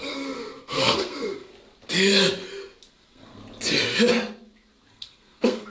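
A person coughing and clearing their throat in a run of about five strained vocal bursts; the last, near the end, is short and sharp.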